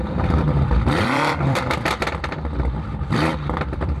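BMW M8 Competition's twin-turbo V8 with an FI aftermarket exhaust, revved while standing still: several blips whose pitch rises and falls, with sharp pops and crackles from the exhaust.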